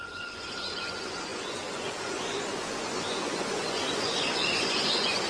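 Outdoor nature ambience: a steady hiss that slowly grows louder, with faint high chirps.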